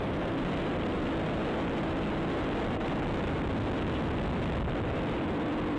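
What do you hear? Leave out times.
Motorcycle engine under way, heard through heavy wind rush on the microphone.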